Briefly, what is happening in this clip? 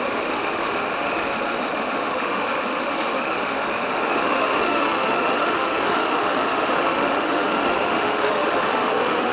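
Class 43 HST diesel power car pulling away and passing close by, its engine running loud and steady.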